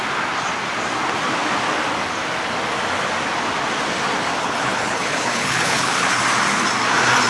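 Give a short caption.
Road traffic on a wide city street: a steady wash of passing cars that swells and fades several times.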